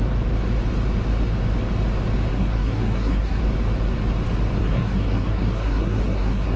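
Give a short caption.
Steady in-cab drone of a truck cruising at highway speed: a deep, even engine hum under a constant hiss of tyre and road noise.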